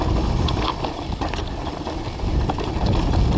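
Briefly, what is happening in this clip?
Mountain bike riding fast down a dirt singletrack: the tyres rumble over dirt and roots while the chain and frame rattle and click, surging louder over each bump.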